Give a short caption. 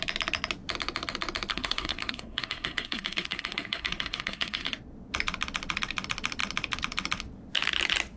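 Wuque Studio Promise87 tenkeyless mechanical keyboard, fitted with Ube Crinkle Cookie switches, an aluminium plate, supercritical plate foam and no case foam, being typed on fast: a dense, crisp run of keystrokes broken by a few short pauses.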